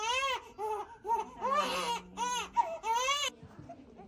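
One-month-old newborn crying hard in pain while receiving a BCG vaccination injection: loud, high-pitched wails in short repeated bursts, about every half second. The crying cuts off suddenly near the end.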